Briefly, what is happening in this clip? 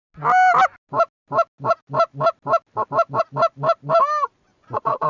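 Canada goose call blown by hand: two long honks.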